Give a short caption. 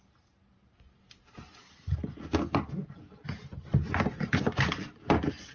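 Cardboard packaging being handled and opened on a wooden tabletop: rubbing, scraping and light knocks and taps.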